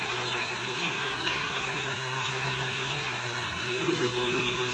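Kubota M6040SU tractor's diesel engine running steadily under load as it drives a rotavator through flooded mud, heard from a distance as an even drone.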